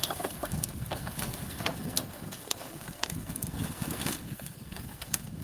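Dry brushwood rustling as branches are dragged off a wooden cart, with scattered sharp cracks and clicks of twigs.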